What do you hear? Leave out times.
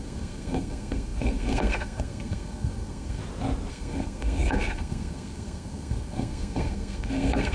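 A knife slicing through a pepperoni salami on a wooden cutting board.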